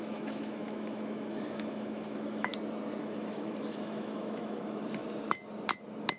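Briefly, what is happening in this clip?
Hand hammer striking a red-hot steel bolt held in tongs on an anvil, upsetting it to thicken it.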